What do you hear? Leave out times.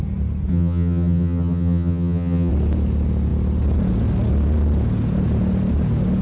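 A car engine running nearby at a steady speed.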